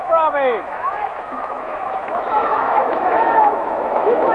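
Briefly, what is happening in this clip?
Basketball game in a gym: indistinct voices of players and spectators calling out over a steady hubbub, with many short, sharp squeaks of sneakers on the court floor.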